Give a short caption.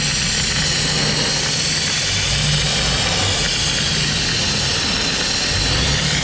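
Dry Ice Energy blasting gun firing dry ice pellets on compressed air at engine-bay plastics: a loud hiss that wavers as the nozzle sweeps.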